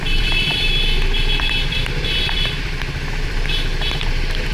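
A vehicle horn honking in three short blasts and a briefer fourth, over a steady low rumble; a sharp click sounds near the end.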